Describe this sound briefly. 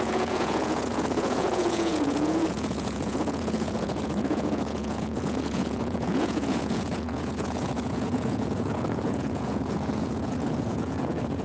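Drag race car engines running steadily at the strip.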